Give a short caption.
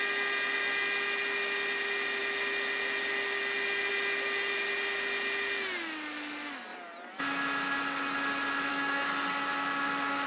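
RC airboat's motor and propeller running close by with a steady whine.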